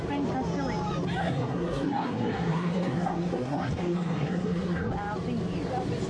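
Several people talking at once inside a crowded ropeway gondola, with a recorded English guide announcement mixed in, over a steady low hum.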